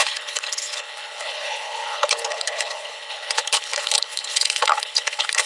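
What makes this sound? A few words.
sewing machine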